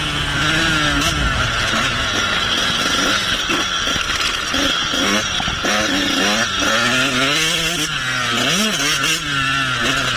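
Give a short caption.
Husqvarna TC 85's 85 cc two-stroke motocross engine being ridden hard, its pitch climbing and falling again and again as the throttle is worked, with a few sudden drop-offs.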